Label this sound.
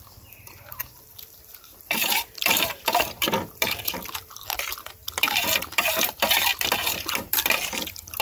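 chewing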